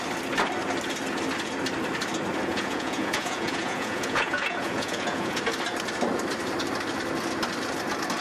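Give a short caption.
Heizohack 6300 wood chipper chipping brush and branches fed in by its crane grapple: a continuous loud clattering rush of wood being shredded.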